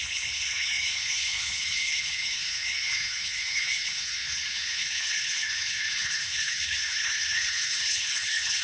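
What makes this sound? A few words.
insects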